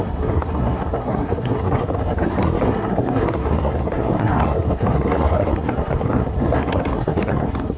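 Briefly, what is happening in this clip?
Strong wind buffeting the microphone aboard a lake passenger ship under way: a loud, uneven rumble.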